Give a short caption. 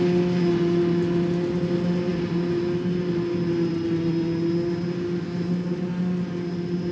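Fendt 820 tractor working hard to drive a trailed JF 1100 forage harvester that is chopping grass and blowing it into a trailer running alongside, with a steady high whine from the machinery over the engine.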